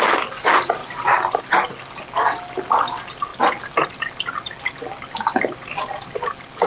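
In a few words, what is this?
dripping water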